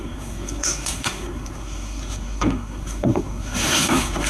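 Plastic toys and a plastic carry case being handled on a tabletop: three sharp clicks about a second in, then a few lighter knocks, and a rustle with more clicks near the end.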